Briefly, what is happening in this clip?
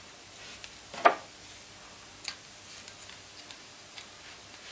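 Scattered small clicks and taps from a 3D-printed plastic handpiece and its cable being handled.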